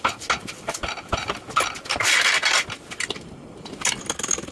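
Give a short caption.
A few sharp metal clanks and taps.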